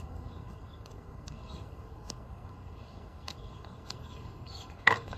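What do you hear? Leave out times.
Kitchen knife shaving and whittling a thin peeled wooden stick, a sharp tick of blade on wood with each stroke.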